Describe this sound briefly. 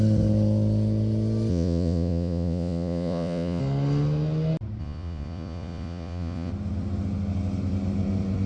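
Sport motorcycle engines ridden through hairpin bends, the engine pitch rising and falling as the riders roll off into the turn and accelerate out.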